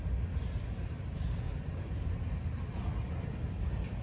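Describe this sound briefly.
Covered grain hopper cars of a freight train rolling past, a steady low rumble of steel wheels on rail.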